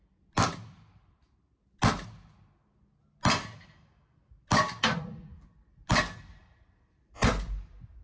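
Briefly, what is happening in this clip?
T4E Walther PPQ M2 CO2 marker firing rubber balls.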